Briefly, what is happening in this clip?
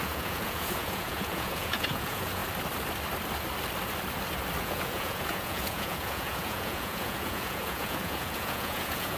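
Shallow water rushing and splashing steadily down a narrow channel.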